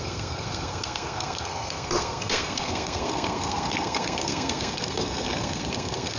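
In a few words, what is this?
fire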